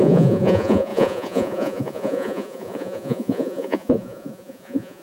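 Running footsteps and gear rustling close to the microphone, loud at first and fading as the runner slows. A single sharp knock about three and a half seconds in.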